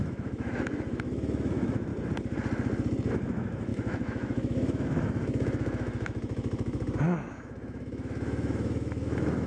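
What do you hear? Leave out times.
Motorcycle engine running steadily under way.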